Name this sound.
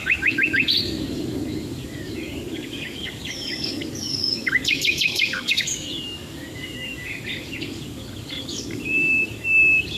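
nightingale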